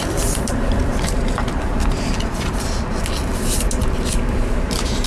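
Trading cards being handled and sorted by hand: a run of light, irregular clicks and rustles as cards slide and tap against each other.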